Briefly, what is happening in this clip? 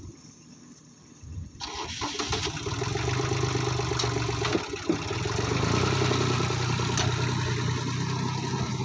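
Compact tractor diesel engines running at a steady pitch.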